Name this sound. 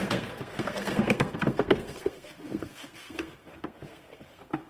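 power tool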